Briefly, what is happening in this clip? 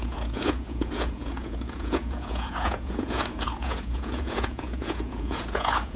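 Refrozen blended ice being bitten off in clumps and chewed: a dense, irregular run of sharp crunches.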